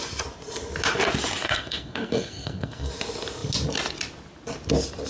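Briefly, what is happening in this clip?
A sheet of origami paper being folded and pre-creased by hand: irregular rustling and crinkling as the paper is rolled over, pressed flat and creased with the fingers.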